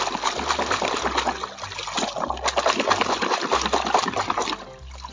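Muddy water splashing and sloshing as a hand rubs and swishes a plastic toy cement mixer truck through it to wash off the mud; the splashing eases off about four and a half seconds in.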